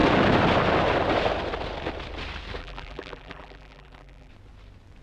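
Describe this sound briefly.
An explosion on a war film's soundtrack.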